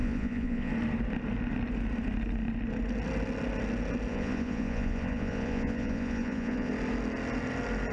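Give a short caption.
Onboard sound of a racing modified's engine at race speed, its note rising and falling over and over through the laps, with wind rush over the car.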